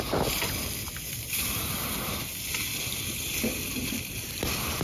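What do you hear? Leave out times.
Meat sizzling on a grill.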